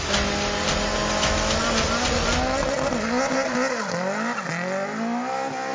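BMW E30 rally car's engine held at high revs at the start line, then launching and accelerating hard away, the pitch rising and dropping at each quick gear change.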